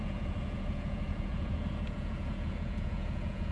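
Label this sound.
fire truck engine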